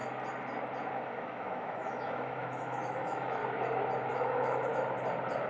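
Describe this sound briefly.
Rescue helicopter running steadily.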